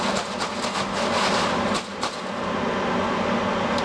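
Steady machine hum, with several light knocks and clicks in the first two seconds and a brief rustle about one and a half seconds in.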